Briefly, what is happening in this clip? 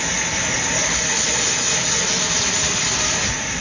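Sawmill band saw running steadily with a high hiss and squeal as its blade rips lengthwise through a raw log.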